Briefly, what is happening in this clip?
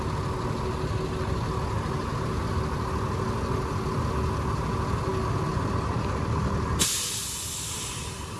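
Truck engine idling steadily.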